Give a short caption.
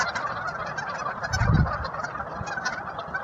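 A large flock of Canada geese on the water, honking and calling without pause.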